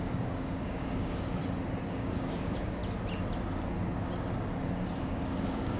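Outdoor background: a steady low hum, with birds chirping briefly and repeatedly over it.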